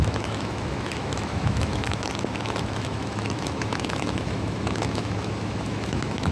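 Steady noise of storm rain and wind, dotted with many sharp taps like drops striking close by, with a few louder knocks about two and a half seconds in and near the end.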